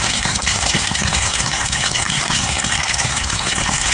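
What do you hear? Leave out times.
A thin stream of water pouring into a shallow pool.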